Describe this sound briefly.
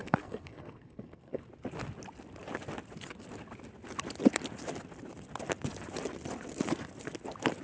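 Fine nylon fishing net rustling and crinkling, with scattered small irregular clicks, as hands pick its mesh off a dead rohu fish.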